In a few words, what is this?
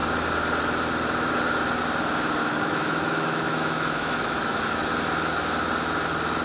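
airplane engine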